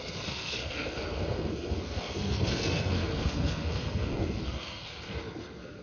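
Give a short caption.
Freight train of open box wagons rolling past.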